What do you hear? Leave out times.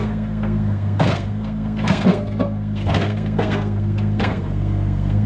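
2021 Bobcat E32 mini excavator's diesel engine running steadily as its bucket pries stones out of an old stone retaining wall, with frequent sharp knocks and clacks of rock against rock and the steel bucket.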